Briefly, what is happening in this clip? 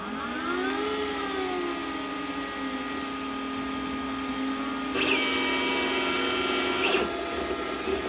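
Glowforge Basic laser engraver starting and running a print job, its internal fan off and exhaust drawn by an inline fan at half speed.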